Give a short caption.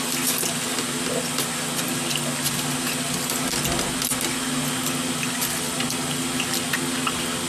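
Close-up mouth sounds of chewing fried chicken.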